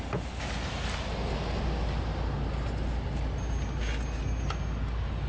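Wind buffeting the microphone: a steady low rumble. Two small metal clicks, about half a second and four and a half seconds in, come from spring-gate carabiners being clipped onto a welded steel radio cage.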